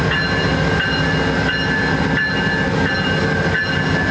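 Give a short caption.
GE P42DC diesel locomotive and its bilevel passenger cars rolling slowly past a station platform: the engine drone grows stronger as the locomotive passes, with wheels clicking over the rails.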